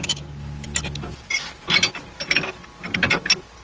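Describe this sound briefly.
Irregular metal clinks and taps as a steel leaf helper spring, its U-bolt, plate, lock washers and nuts are handled and fitted by hand under a pickup's rear leaf spring.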